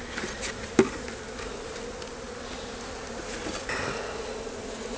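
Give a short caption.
Honey bees buzzing steadily around an opened hive.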